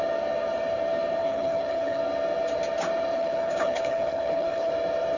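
Tatra T6A5 tram running, heard from the driver's cab: a steady whine over the running noise. A few sharp clicks come about three to four seconds in.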